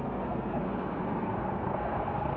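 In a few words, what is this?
helicopter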